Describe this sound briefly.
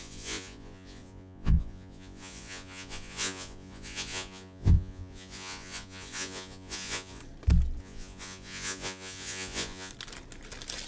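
Foil baseball card packs being torn open and their wrappers crinkled by hand, in repeated rustling bursts.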